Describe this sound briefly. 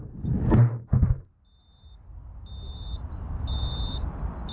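Armattan Chameleon FPV quadcopter's motors and propellers whining, the pitch rising and falling with the throttle.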